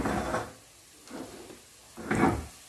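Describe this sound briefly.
Oil sizzling steadily around twisted glutinous-rice dough (pinilipit) deep-frying in a pan. Several short knocks and clatters sound over it.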